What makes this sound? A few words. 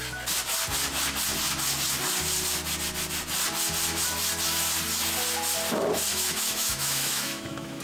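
rubbing on wood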